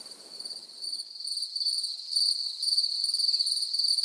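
Crickets chirping at night: a high, steady trill pulsing a few times a second, fading in over the first couple of seconds.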